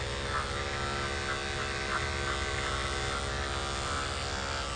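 Corded electric dog-grooming clippers with a #10 blade running with a steady hum, shaving the hair from an Airedale terrier's muzzle and beard.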